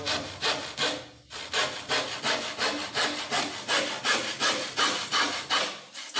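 A handsaw cutting through a wooden board in steady back-and-forth strokes, about two to three a second, with a brief break about one and a half seconds in.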